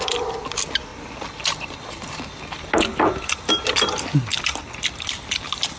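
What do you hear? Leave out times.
Biting and chewing crispy squid tentacles close to the microphone: irregular crunches and mouth clicks.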